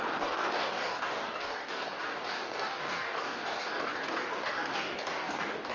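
Audience applauding, starting suddenly and thinning to a few scattered claps near the end.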